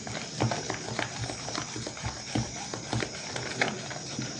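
Spoon stirring a foamy mix of glue and shaving cream in a plastic bowl: irregular soft clicks and taps of the spoon against the bowl.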